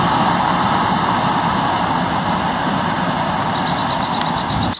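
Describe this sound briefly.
An LHB passenger train's coaches run away with a steady rumble and clatter that slowly fades.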